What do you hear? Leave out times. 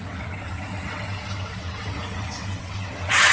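Borewell drilling rig running steadily, with its engine and air compressor humming while compressed air blows water and slurry up out of the borehole in a continuous rushing hiss with irregular gushing surges.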